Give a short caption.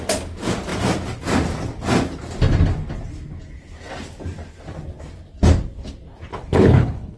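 Clattering and scrabbling of a small wheeled shopping trolley as a cat climbs on its bag and metal handle.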